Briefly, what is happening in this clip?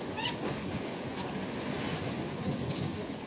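Wind blowing across the microphone as a steady, loud rush, with ocean surf washing beneath it.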